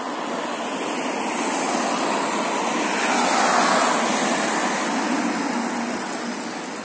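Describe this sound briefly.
City street traffic: a car passes close by.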